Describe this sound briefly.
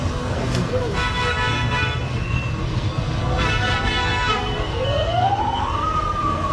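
Ambulance siren wailing in a busy street.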